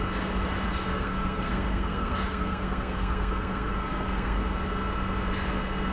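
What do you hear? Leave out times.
Steady electric hum and whine of bakery machinery around a baumkuchen spit, with scattered light clicks and knocks.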